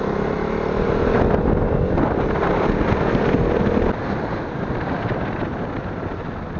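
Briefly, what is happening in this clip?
Riding a motorcycle through traffic.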